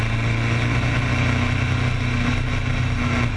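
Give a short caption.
Sport bike's inline-four engine under way, heard from a camera mounted on the bike.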